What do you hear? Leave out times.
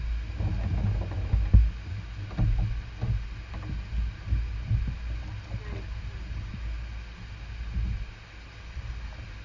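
Water splashing as a hooked blue catfish thrashes at the surface beside a plastic kayak.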